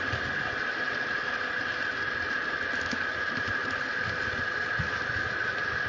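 HO-scale model train running steadily along the track: a constant mechanical whir with a high hum, from the motor and gearing and the wheels rolling on the rails, with a few light clicks.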